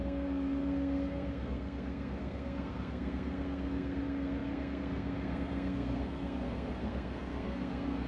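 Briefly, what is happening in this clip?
Volvo excavator's diesel engine and hydraulics running steadily as it digs and swings loads, heard from inside the operator's cab: a continuous hum with a pitched tone that shifts slightly now and then.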